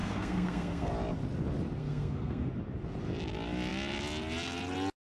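Yamaha R1 superbike's crossplane inline-four engine at racing speed, its pitch climbing steadily over the last two seconds as it accelerates. The sound cuts off suddenly about four and a half seconds in.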